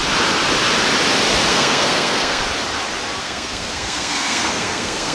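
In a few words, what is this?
ocean waves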